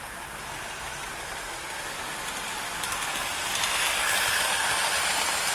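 OO gauge model trains running on a layout: a steady noise of wheels on rail and motor, growing louder about three seconds in as the Hornby Railroad Midland Compound 4-4-0 and its coaches come close.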